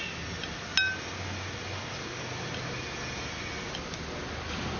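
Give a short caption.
Two short, high honks with a ringing, many-toned quality.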